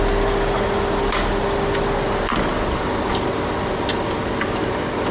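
Small hand tools clicking and tapping on a circuit board, with two sharper clicks, one about a second in and one at two and a half seconds, then a few fainter ticks, over a steady low hum.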